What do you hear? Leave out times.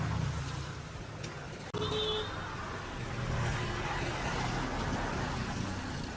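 Road traffic passing.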